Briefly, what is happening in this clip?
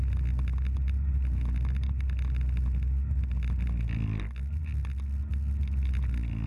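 Polaris snowmobile engine running under way, steady for long stretches, its pitch dipping and rising again several times as the throttle is eased and reopened.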